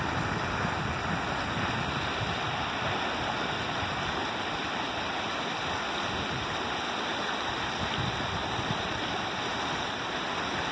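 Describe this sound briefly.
Shallow mountain creek running over rocks and riffles: a steady rush of water.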